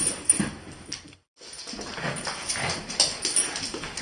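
Two dogs play-fighting over a toy: irregular scuffling and scrabbling with short dog vocal sounds mixed in, broken by a brief gap about one and a half seconds in.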